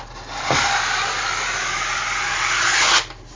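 Level 5 skimming blade, a flexible steel blade on a rigid back, drawn down in one long pull through wet lightweight joint compound over a drywall butt joint: a steady scraping hiss of about two and a half seconds that gets a little louder near the end, then cuts off suddenly. A short knock comes just before the pull.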